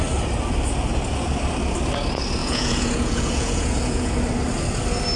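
Low, steady engine rumble of a NefAZ 5299.40 city bus rolling slowly past close by. There is one short click about two seconds in.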